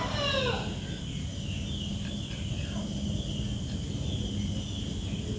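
A rooster crows once, in the distance, for about a second near the start, its call falling in pitch at the end, over steady outdoor background noise.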